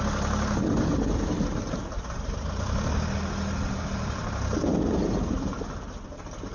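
Ford 3600 tractor engine running as the tractor drives off, with two louder rushes of noise about half a second in and about four and a half seconds in, and the sound easing off near the end.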